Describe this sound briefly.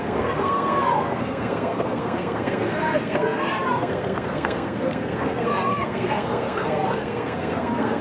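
Spectators at a cross-country course calling out and shouting encouragement to passing runners, single raised voices rising and falling at scattered moments.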